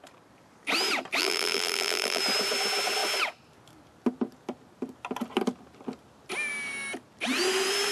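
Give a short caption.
Cordless drill/driver backing screws out of a plastic housing.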